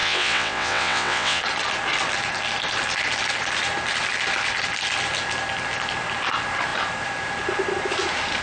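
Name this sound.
packaging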